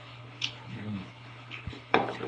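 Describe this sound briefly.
Spoons and forks clinking and scraping against a ceramic bowl and plastic food containers while eating, in a scatter of sharp clinks and knocks.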